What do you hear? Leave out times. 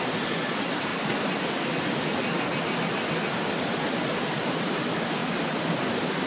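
Steady, even hissing outdoor ambience with no distinct events, brightest in a high band.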